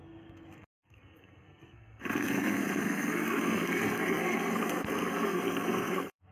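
Electric mixer grinder running, its steel jar grinding whole spices into a masala, starting about two seconds in and cutting off suddenly after about four seconds.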